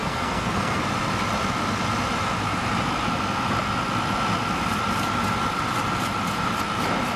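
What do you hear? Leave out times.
LG LP0817WSR portable air conditioner running with its back panel off: the compressor runs steadily with a steady whine, which the owner takes for overheating from a clogged condenser.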